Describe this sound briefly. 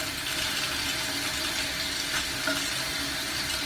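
A steady rushing noise with a faint low hum underneath and a few light ticks.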